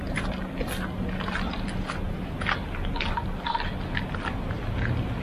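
Footsteps crunching on packed snow and slush at a walking pace, a short crunch about every half second, over a low steady rumble.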